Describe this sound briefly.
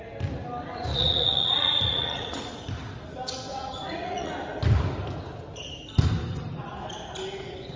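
Volleyball being struck and bouncing on a wooden gym floor during a rally: sharp smacks echoing in a large hall.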